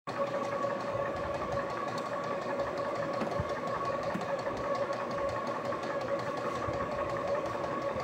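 Stirling engine generator set (GDS-150) running with a steady mechanical hum and an even whine, cutting in just after the start.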